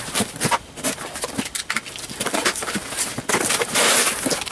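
Cardboard box being opened: a utility knife cutting along the end of the box with scattered scrapes and clicks, then a short, loud scrape of cardboard about four seconds in as the lid is pulled open.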